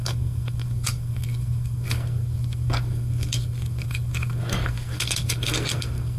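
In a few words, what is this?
LEGO bricks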